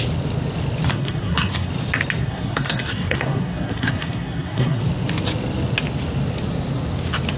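Irregular sharp clicks and ticks from a bearded dragon and African bullfrogs moving and feeding on live worms on a hard surface, over a steady low hum.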